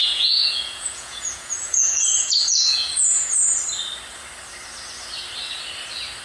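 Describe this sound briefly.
Songbirds singing: a string of quick, high, varied chirping phrases with short pauses between them, over a faint steady hiss.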